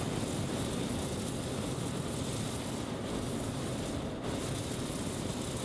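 Hot-air balloon's propane burner firing in one long, steady blast overhead.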